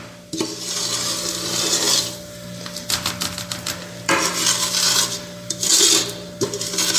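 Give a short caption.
Wooden spoon scraping and knocking thick cocada mixture out of a pot onto an aluminium baking tray.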